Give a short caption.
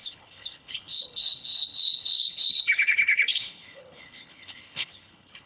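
A songbird singing.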